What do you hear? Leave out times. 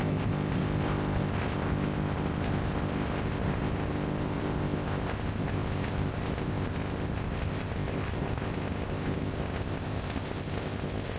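Small quadcopter drone's motors and propellers buzzing steadily, heard through its own onboard camera with wind rush on the microphone.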